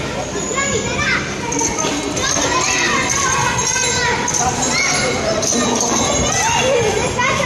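Children's voices: several kids talking and calling out.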